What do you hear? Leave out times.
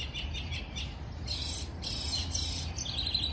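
A chorus of several wild birds chirping and trilling, with many quick high calls overlapping. A low steady rumble runs underneath.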